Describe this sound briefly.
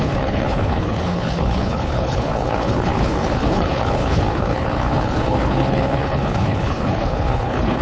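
Winged dirt kart's engine heard from onboard at racing speed, its pitch rising and falling over and over as it lifts for the corners and accelerates down the straights, over the rush of the track.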